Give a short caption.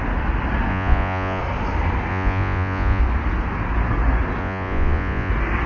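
City street traffic: steady road noise from cars on a wide multi-lane avenue.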